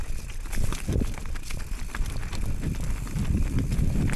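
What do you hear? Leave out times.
Giant Trance full-suspension mountain bike riding down a rough enduro trail: a steady rumble and rattle of tyres, chain and suspension over roots and rocks, with many sharp knocks.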